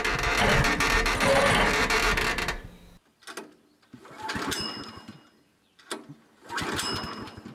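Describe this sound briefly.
Portable band sawmill.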